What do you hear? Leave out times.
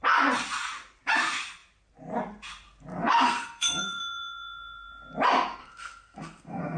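Shih Tzu puppy barking in short yaps over and over, some with a growl.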